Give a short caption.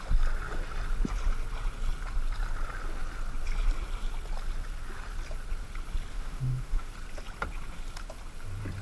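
Kayak paddle dipping and splashing in calm river water as a kayak is paddled along, over a steady low rumble on the microphone.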